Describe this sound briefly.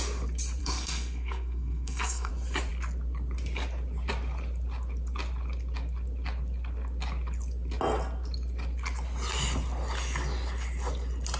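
Eating sounds of instant ramyun.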